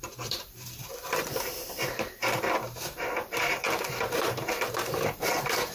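Irregular light rustling, scraping and clicking as a servo lead, drawn by a taped-on cotton thread, is pulled through the inside of a model glider wing. The sounds grow busier about a second in.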